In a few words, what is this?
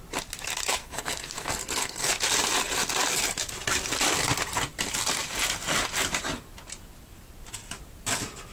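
aluminium foil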